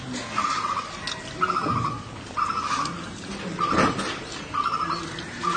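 A bird calling over and over, a short fluttering note repeated about once a second, seven times, with one sharper noise about three and a half seconds in.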